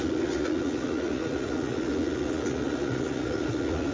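A steady low mechanical hum runs throughout at an even level, with a brief light clink of a spoon against a saucer right at the start.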